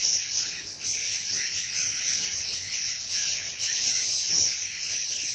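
Dense, unbroken high-pitched twittering of many edible-nest swiftlets in a swiftlet house.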